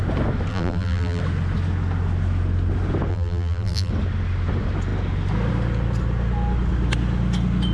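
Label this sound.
boat engine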